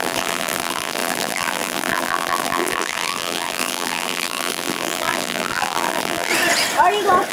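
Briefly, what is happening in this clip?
Radio-controlled monster trucks' motors whining, repeatedly rising and falling in pitch as they rev through mud, over a steady hiss of rain.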